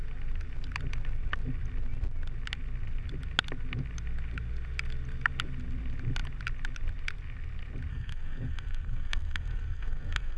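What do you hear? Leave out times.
Steady, muffled low rumble of a vehicle driving over a rough dirt road, picked up by a camera mounted on its hood, with many scattered sharp ticks throughout.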